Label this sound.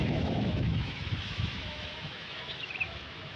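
outdoor ambience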